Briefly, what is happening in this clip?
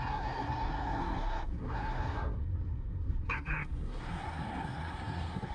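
Cabin noise of the City Transformer CT-1 electric micro car on the move.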